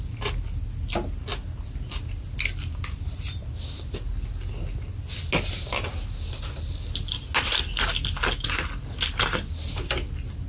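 Close-up eating sounds of a man chewing a sushi roll: scattered wet mouth clicks and smacks, with a cluster of louder ones about seven seconds in.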